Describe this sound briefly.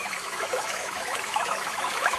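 Small forest river babbling and gurgling steadily as it runs over a jam of fallen branches in a tiny cascade.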